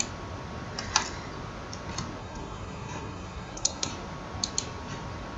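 A few faint computer mouse clicks, mostly in close pairs, over a low steady hiss.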